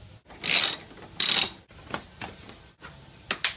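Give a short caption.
Ratchet wrench clicking in a few short bursts of strokes as the headlight's mounting bolts are tightened, with light knocks from the headlight and its plastic cover.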